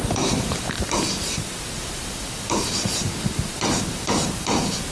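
Pen stylus writing on an interactive smart-board touchscreen: faint taps and short scratches of the pen tip as letters are written, with a pause of about a second in the middle.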